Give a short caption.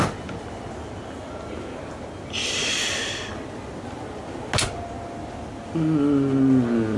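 A few light taps, a short hiss.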